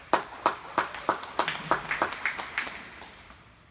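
Spectators clapping for a skater: first single steady claps about three a second, then a denser patter of several people's hands, dying away about three seconds in.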